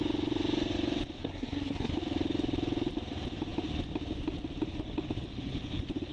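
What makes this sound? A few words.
motorcycle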